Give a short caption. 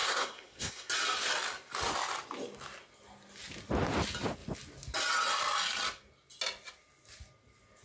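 A small metal scoop scraping gritty sand across a concrete floor in about a dozen short, irregular strokes.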